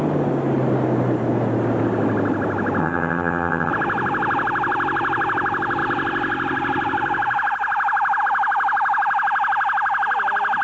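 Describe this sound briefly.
Motorcycle riding fast with heavy wind rush, its engine dropping in pitch as it slows.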